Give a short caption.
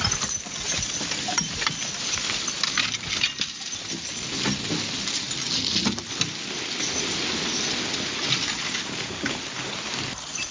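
A team of Belgian draft horses pulling a wheeled logging forecart that skids a log through the woods: steady rattling and clinking of the cart's metal frame and the harness hardware, with the log dragging over the forest floor.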